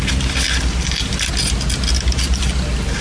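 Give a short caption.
Mouth sounds of biting and chewing a burrito, with scattered crinkles of its aluminium-foil wrapper, over a steady low hum.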